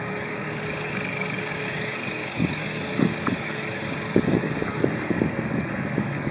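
Steady low hum and hiss, with a run of short, irregular crunching clicks from about two seconds in as a deer chews a piece of tortilla.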